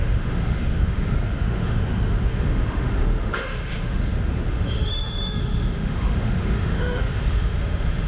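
Street traffic with a steady low rumble and two short vehicle horn toots, one a little over three seconds in and one near the end.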